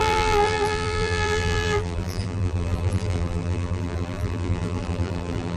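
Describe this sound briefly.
Moving bus heard from inside, with steady engine and road rumble.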